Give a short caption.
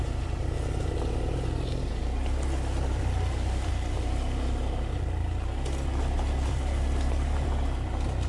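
Honda motorcycle engine running steadily while riding, its low note shifting slightly with the throttle a few times.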